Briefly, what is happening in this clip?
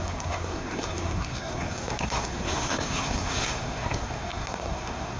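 A kitten eating soft food from a plate.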